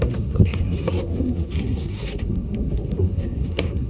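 Low, steady wind rumble on the microphone, with scattered faint clicks and rustles throughout.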